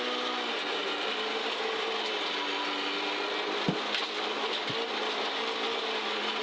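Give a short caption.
Audi Quattro Group B rally car's turbocharged five-cylinder engine heard from inside the cockpit at stage pace, its pitch rising and falling as it revs up and shifts through the gears. A few sharp knocks come through the body.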